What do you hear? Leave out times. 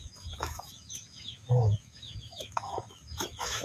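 Chickens clucking now and then while small birds chirp quickly and steadily in the background.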